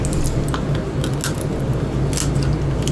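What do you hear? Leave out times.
Close-miked eating of boiled crab and other shellfish: wet chewing and sucking of meat.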